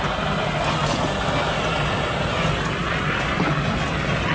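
Fire extinguisher jet spraying with a steady hiss onto a coach's wheel-mounted brake disc, which has overheated and is smoking because the brake stuck and would not release.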